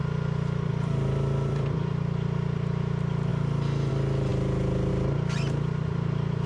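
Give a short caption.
Micro excavator's small engine running steadily, its pitch sagging and recovering several times as the hydraulics take load while the bucket digs. Short bursts of scraping and crackling from the bucket in the reeds come and go.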